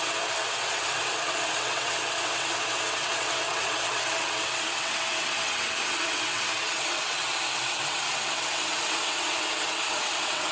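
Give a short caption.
DeWalt DCS369 cordless one-handed reciprocating saw cutting a wooden 1x2 board clamped in a bench vise.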